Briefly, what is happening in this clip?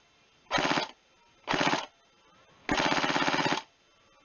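Tokyo Marui next-generation electric airsoft SCAR-L firing on full auto in bursts, the gearbox and recoil-shock mechanism cycling rapidly: four short bursts.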